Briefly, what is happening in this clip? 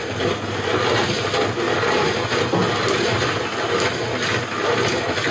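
Hand-cranked pasta machine rolling a sheet of semolina dough through its steel rollers, the crank and gears grinding steadily.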